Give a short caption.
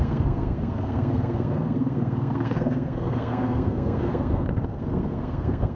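Helicopter hovering overhead, its rotor and turbine running steadily while it carries a slung bridge section on a long line.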